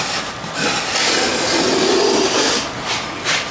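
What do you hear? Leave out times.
Hand plane shaving the leading edge of a balsa vertical stabiliser: a few long scraping strokes of wood being pared.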